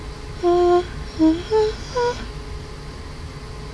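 A woman humming a short phrase of four brief notes with closed lips, the notes stepping upward in pitch; it is faint.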